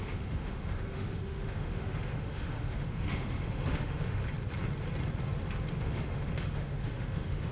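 Wire shopping trolley rolling over a tiled supermarket floor: a steady low rumble from the wheels, with light rattles and clicks from the wire basket.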